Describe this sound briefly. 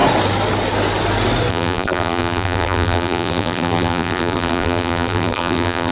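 Vegetable gravy simmering in a kadai with a steady low sizzle, while a spatula scrapes ground coconut paste into the pan, knocking sharply against the pan a few times.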